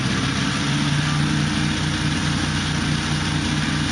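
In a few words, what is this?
aircraft engine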